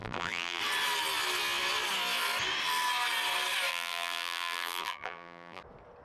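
DeWalt cordless circular saw spinning up with a rising whine and cutting through the 7/16-inch OSB sheathing at the end of a wooden floor truss. It runs steadily for about four and a half seconds and then stops, followed by a couple of knocks.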